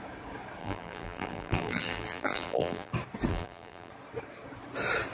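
Bedsheet rustling and soft thumps as a cat wrestles with a blanket on a bed: a cluster of sharp swishes between one and a half and three and a half seconds in, then a longer swish about four and a half seconds in.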